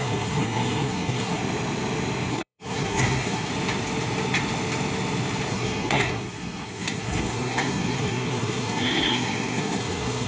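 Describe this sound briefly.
A loaded tipper truck's diesel engine running steadily at raised revs as the truck backs up and tips its load of soil.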